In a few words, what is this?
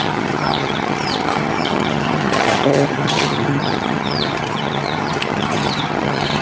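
chick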